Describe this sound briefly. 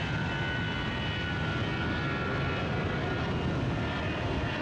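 Twin-engine Airbus A320-family jet airliner at takeoff power during its takeoff roll. The engines give a steady roar with a high fan whine.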